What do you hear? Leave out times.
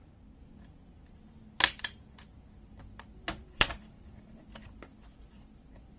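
Irregular sharp plastic clicks and snaps from a Dell Inspiron 15 3573 laptop keyboard being pried out: a pry tool pushes in its retaining latches and the keyboard pops free of the palmrest. The clicks come singly and in quick clusters, with quieter stretches between.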